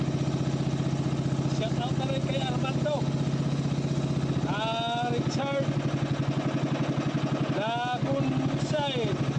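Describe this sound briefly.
Small engine of a motorized outrigger boat (bangka) running steadily under way at a constant speed, a low even drone.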